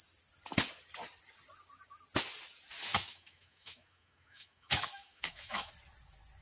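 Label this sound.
insects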